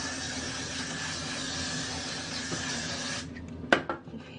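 Aerosol hairspray can spraying in one long continuous hiss that stops abruptly about three and a half seconds in, followed shortly by a single sharp click.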